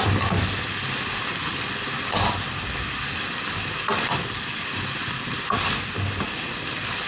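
Rice frying in a two-handled metal pan, a steady faint sizzle, as it is turned over with a wooden spoon and a metal spoon. Several sharp clinks and scrapes of the spoons against the pan are scattered through it.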